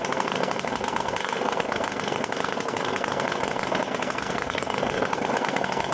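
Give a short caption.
JAP 2A single-cylinder four-stroke petrol stationary engine running steadily, just after being pull-started with its rope.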